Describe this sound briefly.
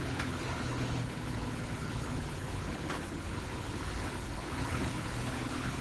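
Engine of a non-air-conditioned city bus heard from inside the cabin while the bus drives through traffic. The engine note rises and falls several times as the bus speeds up and slows, over a steady rush of road noise.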